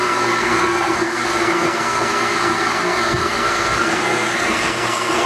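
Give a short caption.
Electric stand mixer running steadily with its bowl in place, a continuous motor whine.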